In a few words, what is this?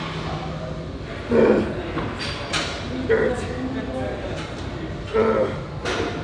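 human grunting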